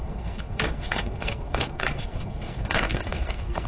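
Tarot cards being handled and shuffled: an irregular run of sharp card clicks and snaps.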